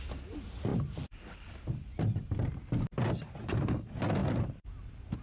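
Fishing gear being set down in a small plastic boat: a run of irregular knocks and thuds of objects against the plastic hull, most of them between about one and a half and four and a half seconds in.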